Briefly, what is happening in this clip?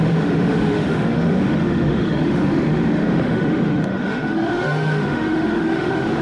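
Several small-block V8 modified race cars running hard together, loud and continuous, with engine pitch rising and falling as individual cars go by.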